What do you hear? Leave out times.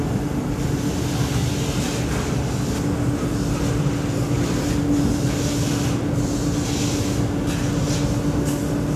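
Workshop machinery running steadily: a constant low rumble with a steady hum, and faint scattered clicks and rustles from handling the leather.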